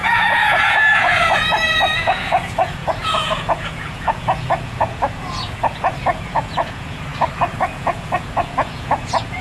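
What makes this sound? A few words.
rooster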